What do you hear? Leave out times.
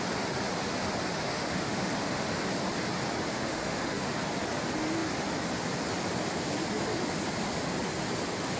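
Tall waterfall plunging down a rock face into a pool, with a steady, even rush of falling water.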